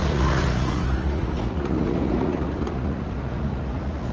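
Steady low rumble of motor-vehicle noise, with no sharp events.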